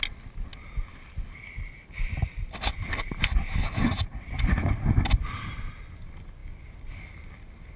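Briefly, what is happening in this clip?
Mountain bike riding over a bumpy grass single track: a low rumble of jolts and wind on the microphone, with rattling and tall grass brushing against the bike through a busier stretch.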